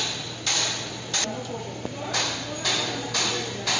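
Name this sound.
hydraulic pump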